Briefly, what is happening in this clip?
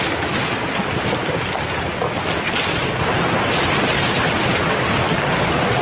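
Steady rustling and crunching of brush and dry leaves as someone pushes through forest undergrowth, with a few small snaps.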